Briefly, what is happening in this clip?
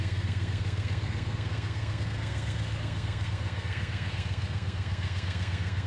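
Canadian Pacific GE AC4400CW rebuilt diesel locomotives pulling away under power, their 16-cylinder engines running with a loud, deep, steady drone over the rumble of tank-car wheels on the rail.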